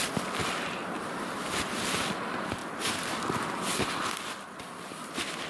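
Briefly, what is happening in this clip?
Footsteps through snow-covered dry grass and brush, with dry stems and twigs crackling and snapping underfoot and brushing past.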